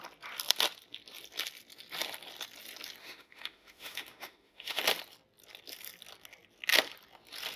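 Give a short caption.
Plastic food wrapping crinkling and tearing as wrapped packs of bread are handled and opened, in irregular crackling bursts.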